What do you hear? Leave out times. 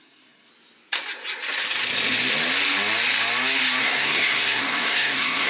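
Renault Clio 1.2 Energy four-cylinder engine, run without oil or coolant, starting up after a few small clicks and running loudly with a strong hissing noise.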